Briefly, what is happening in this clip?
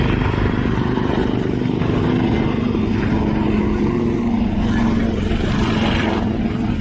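Leonardo Wildcat HMA2 naval helicopters flying a low display pass: loud, steady rotor chop with a turbine whine whose pitch drifts slightly lower.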